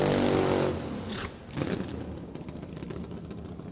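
Drag-racing funny car at the starting line, a steady mechanical sound for about the first second, then dropping to a quieter hiss with a couple of brief flare-ups.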